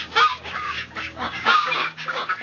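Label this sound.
duck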